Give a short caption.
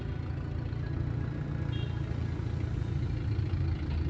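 Tractor diesel engine running steadily at low revs, a deep even rumble.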